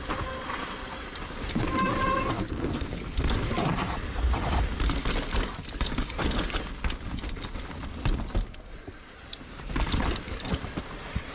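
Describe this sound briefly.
Mountain bike riding fast down a rough trail. The tyres roll and bump over dirt, rocks and a wooden boardwalk, the bike rattles with many small knocks over the bumps, and wind rumbles on the camera microphone.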